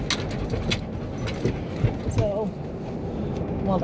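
Steady road noise inside a moving car's cabin, with a handful of light clicks and knocks as a Siberian husky in the back seat moves about and lies down.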